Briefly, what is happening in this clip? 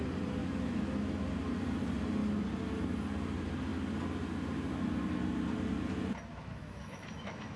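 Caterpillar 330C excavator's diesel engine running under load as it digs, with scattered clanks and rattles of rock against the steel bucket.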